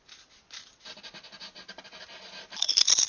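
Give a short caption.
Colored pencil being turned in a small handheld sharpener, a faint fine scraping as the blade shaves the wood.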